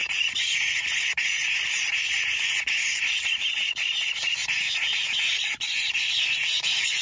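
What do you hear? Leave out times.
White-throated kingfisher nestlings begging: a steady, high rasping hiss of calls that keeps on without a break.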